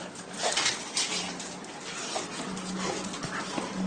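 Several excited dogs moving about close by, whimpering softly, with scattered clicks and scuffles of paws on a hard floor.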